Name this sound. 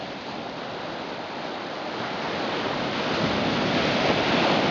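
ocean waves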